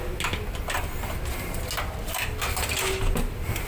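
Light, irregular clicks and taps of a ship's cabin door being unlocked and its handle worked, the door coming open near the end.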